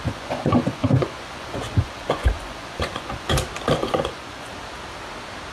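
Light clicks and knocks of small plastic containers being handled and set down on a table, a dozen or so irregular taps that stop about four seconds in, leaving faint room tone.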